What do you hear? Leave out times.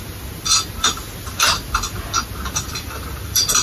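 Irregular metallic clicks and clinks of screws and a hand tool against the steel tubes of an IKEA Råskog trolley being assembled.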